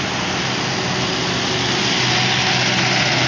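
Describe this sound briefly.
Road traffic rounding a hairpin bend: lorry, car and motorcycle engines running steadily.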